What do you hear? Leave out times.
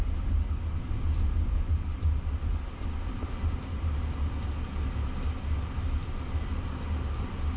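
Low road and tyre rumble heard inside the cabin of a Waymo Jaguar I-Pace electric car as it drives, with no engine note.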